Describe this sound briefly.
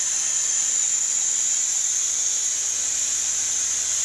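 Mazak CNC lathe turning a ball-screw thread: a steady high-pitched cutting hiss over the hum of the running machine.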